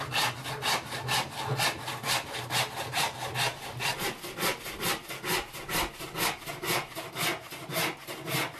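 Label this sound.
handsaw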